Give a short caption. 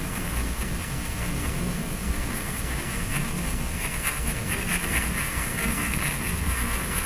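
Small paintbrush dabbing and stroking acrylic paint on a hardboard panel.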